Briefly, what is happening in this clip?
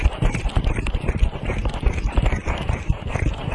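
Fingers rubbing quickly over the silicone ears of a binaural microphone, right at the mic: a dense, fast run of low, muffled strokes.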